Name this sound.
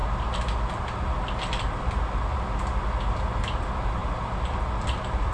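clicking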